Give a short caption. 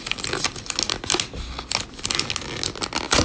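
Shiny foil wrapper of a 2020 Panini Prizm football card pack being torn open and crinkled by hand.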